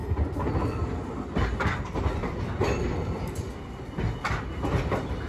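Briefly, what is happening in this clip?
A Hiroshima Electric Railway Green Mover LEX low-floor tram passes close by, its rumble growing louder. Its wheels clank sharply several times as they run over the rail joints and points of the junction.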